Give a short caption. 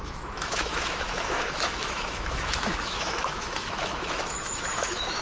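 Moose wading and splashing through shallow pond water.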